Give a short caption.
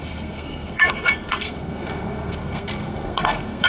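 A wooden spoon knocking mushrooms out of a small cast iron skillet onto a wooden plate.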